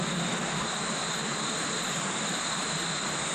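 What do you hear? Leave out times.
Insects chirring steadily: a continuous high-pitched trill and a lower trill that pulses on and off, over a faint steady background hiss.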